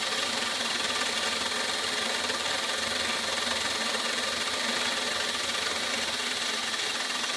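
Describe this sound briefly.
CNC milling machine's spindle and end mill cutting a clear plastic block on a finishing pass, a steady machine whine over the hiss of the cut.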